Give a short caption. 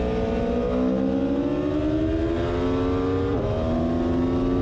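Aprilia Tuono V4 1100's V4 engine at speed on track, with wind noise on the bike-mounted mic.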